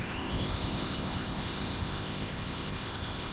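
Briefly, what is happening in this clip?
Homemade wind machine of electric ducted fans running at high speed: a high, steady whine over loud rushing air, with the nylon jacket flapping in the blast.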